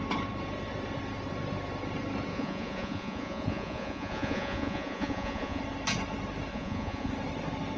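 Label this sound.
machine hum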